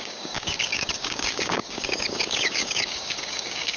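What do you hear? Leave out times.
Workshop hand-tool noise: a busy clatter of clicks and taps.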